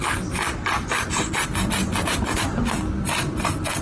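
Quick rasping rub strokes, about four a second, irregular in strength, from hands rubbing or handling something during makeup application.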